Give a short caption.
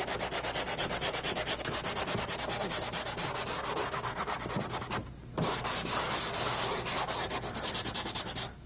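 Hand sanding of hardened body filler on a car's rocker panel with a folded sheet of finer-grit sandpaper, in rapid, even back-and-forth strokes.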